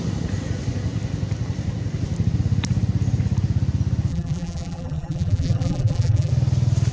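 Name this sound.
engine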